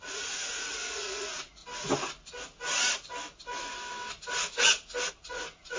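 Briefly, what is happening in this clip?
Cordless drill-driver driving a screw into a wooden board through a pre-drilled pilot hole, the motor whining in stop-start trigger bursts.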